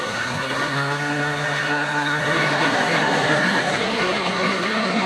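Panasonic mixer grinder switched on with a click: its electric motor spins up over about two seconds, then runs steadily with a whine, its pitch stepping slightly higher later on.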